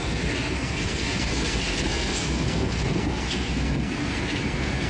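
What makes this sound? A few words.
traffic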